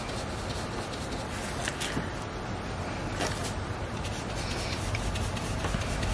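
Blending brush swirled and dabbed over cardstock, its bristles rubbing on the paper in a soft, steady scratchy brushing with a few sharper strokes, as ink is worked into the card.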